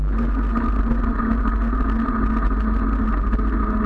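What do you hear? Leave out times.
Wind buffeting the microphone of a handlebar-mounted camera on a moving bicycle: a steady low rumble with a constant hum above it.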